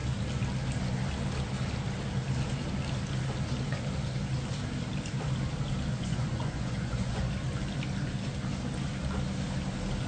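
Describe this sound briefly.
Water pouring and trickling steadily.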